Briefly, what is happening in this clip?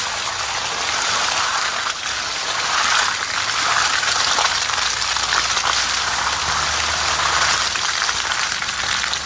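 Pickup truck's tyres rolling through wet mud and puddles on a dirt track.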